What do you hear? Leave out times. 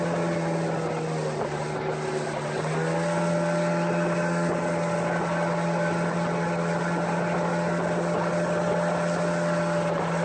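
Outboard motor of a small open boat running steadily underway.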